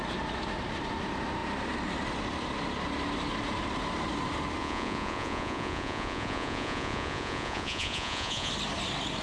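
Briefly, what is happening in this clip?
Onboard sound of a racing go-kart lapping a track: its engine note rises as it accelerates and falls as it slows for corners, over and over.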